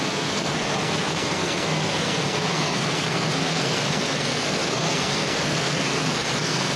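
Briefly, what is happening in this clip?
Vibrating pan feeder running under load, its steel pan rattling with crushed stone, a steady loud noise with a low hum from the vibrator motor and plant machinery.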